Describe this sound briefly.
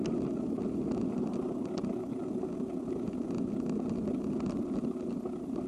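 Steady rumbling noise from riding a bicycle along a city street.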